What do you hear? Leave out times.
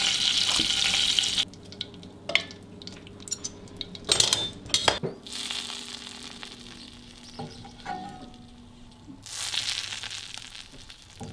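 Butter sizzling and spattering in a hot skillet as a steak is basted with a spoon, loud and steady.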